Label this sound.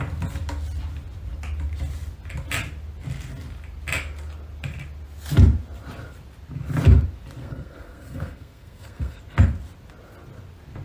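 gym equipment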